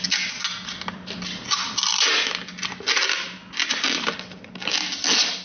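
Thin protective plastic film crinkling and crackling as it is handled and peeled off a small plastic USB-to-Ethernet adapter, a run of sharp, irregular crackles.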